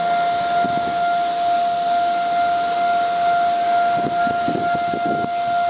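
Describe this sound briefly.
Level-crossing warning bell sounding one steady unbroken tone while a Taiwan Railways Chu-kuang express hauled by electric locomotive E234 rolls past.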